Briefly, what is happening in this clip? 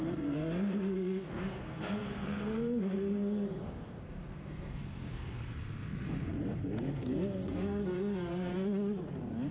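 Motocross bike engine heard from onboard, revving up and dropping back again and again as the rider opens the throttle, shifts and shuts off for corners and ruts.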